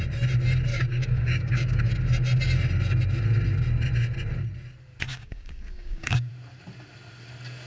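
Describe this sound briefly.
An off-road vehicle's engine running steadily at an even pitch.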